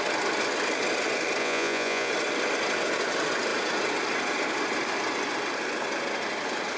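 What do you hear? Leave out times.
Jeep Wrangler engine idling, recorded from underneath the vehicle for an abnormal engine noise.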